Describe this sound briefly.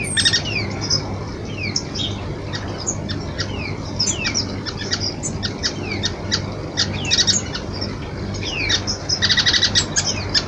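Small flock of waxbills calling: many short, high chirps and downward-sliding tweets, with repeated bursts of rapid chattering notes.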